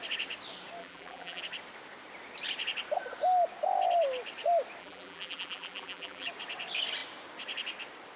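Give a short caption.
Spotted dove cooing.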